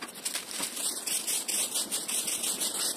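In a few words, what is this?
rake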